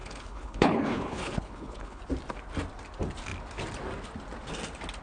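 One sharp knock about half a second in, then scattered lighter clicks and knocks during airsoft play inside a wooden log structure.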